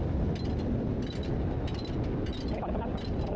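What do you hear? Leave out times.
Steady low rumble of industrial plant machinery.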